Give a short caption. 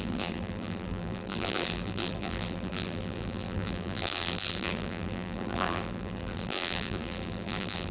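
Aluminium frame bars of a folding projector screen clacking and knocking as the frame is opened out on a tile floor, in irregular sharp clatters.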